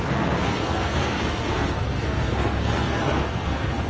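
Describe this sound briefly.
Wake waves from a passing tugboat washing onto a sandy shore, with wind on the microphone.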